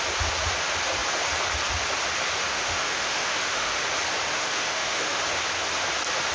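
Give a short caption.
Steady rush of a waterfall cascading down a rock slab, heard from across the valley as an even hiss.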